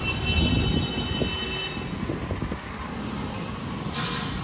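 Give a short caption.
Steady road-traffic noise.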